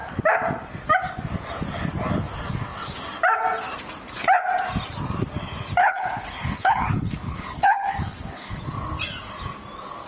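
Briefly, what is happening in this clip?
Seven-month-old German Shepherd barking repeatedly.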